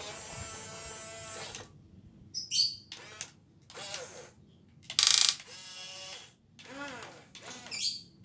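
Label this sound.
RC excavator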